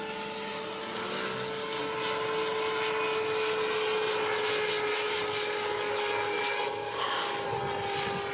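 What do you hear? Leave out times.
Radio-controlled model helicopter flying overhead: a steady whine from its motor and rotor.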